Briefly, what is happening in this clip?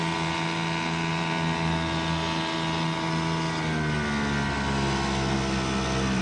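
1960s Eska Golden Jet 5 HP two-stroke outboard motor, running on a rebuilt carburettor, drives the boat at a steady high speed.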